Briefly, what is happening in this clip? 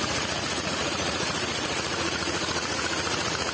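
Water from a sand-suction pump's discharge pipe gushing through a grated outlet into a steel dump-truck bed: a steady, loud rush and splash.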